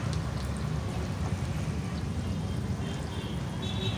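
Masala vada deep-frying in hot oil in a large iron kadai: a steady, crackling sizzle of bubbling oil, with faint high-pitched tones near the end.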